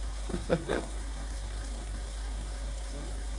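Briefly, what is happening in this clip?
Steady electrical mains hum in the audio chain.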